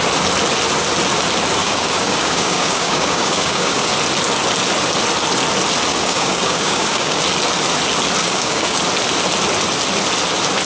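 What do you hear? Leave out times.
Steady, uninterrupted rain: an even patter of many drops that holds at one level throughout.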